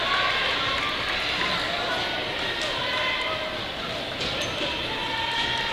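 Low murmur of crowd voices echoing in a gymnasium, with a basketball bounced on the hardwood floor by the shooter before a free throw.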